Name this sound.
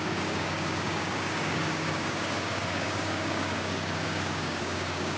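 construction machinery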